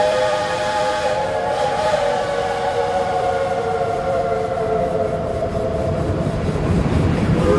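Steam locomotive chime whistle blowing long, several notes sounding together as one chord that sags a little in pitch and thins out about halfway through. Near the end a rumble swells, and a second, lower whistle chord starts.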